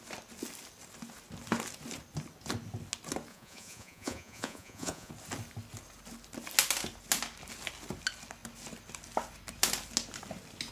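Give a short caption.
Hands squeezing, stretching and kneading a thick slime with small beads mixed in.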